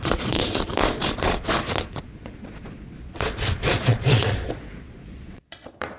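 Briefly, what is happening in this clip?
Knife sawing down through a baked blueberry muffin with a crumbly streusel topping: a quick run of crackly scraping strokes.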